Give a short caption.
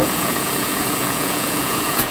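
Handling noise from a camera and microscope over a steady background hum: a few small clicks and knocks.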